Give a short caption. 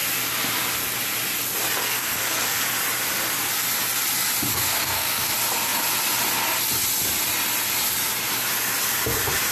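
Hose spray nozzle spraying a steady hissing jet of water onto dry coral rock in a bathtub, rinsing dirt off it.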